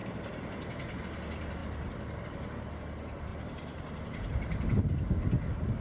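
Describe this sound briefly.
Deutz 800 hp diesel engine of an inland cargo ship running as the vessel passes close by.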